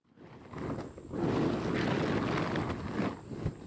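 After a brief silence, rustling of a tent's nylon fabric as it is handled, loudest in the middle and easing off near the end.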